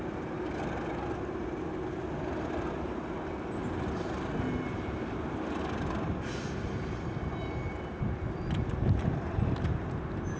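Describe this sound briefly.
British Rail Class 37 diesel locomotive running light engine, with a steady engine hum that fades as it draws away.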